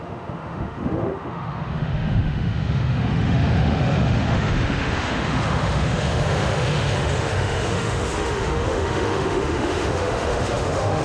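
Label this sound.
jet airliner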